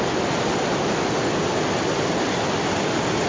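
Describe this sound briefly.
Sechelt Rapids tidal current on a large flood tide: fast water steadily rushing and breaking over a standing wave.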